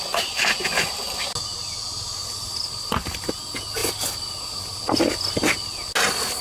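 A steady, high-pitched drone of insects, with scattered sharp knocks and thuds of hand work over it. The loudest knock comes about two and a half seconds in, and a quick cluster follows about four and a half seconds in.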